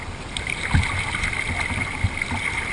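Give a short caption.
Lake water lapping and knocking against the hull of a kayak under way, picked up by a camera on its deck: irregular low knocks over a faint hiss.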